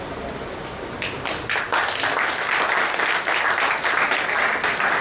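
Audience applauding: many people clapping, starting about a second in and keeping on steadily.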